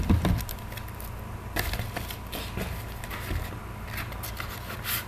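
Trading cards and their plastic holders being handled on a desk: scattered light clicks, taps and rustles, with a knock right at the start.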